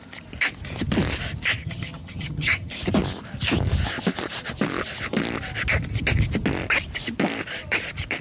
Soldiner Kiez, Wedding, Berlin, Deutschland - Wollankstraße 57A-D, Berlin - Beatbox battle by Toni and Roberto
Wollankstraße 57A-D, Berlin - Beatbox battle by Toni and Roberto.
In the course of recording I was interrupted by Roberto, Toni and Tyson, three yound teenagers from the neigbourhood. Two of them turned out to be astonishingly skilled beat box artists who immediately engaged in a 'beatbox battle'.
[I used the Hi-MD-recorder Sony MZ-NH900 with external microphone Beyerdynamic MCE 82]